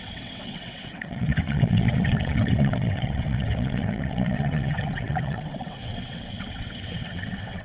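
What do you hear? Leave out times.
Scuba diver breathing through a regulator underwater.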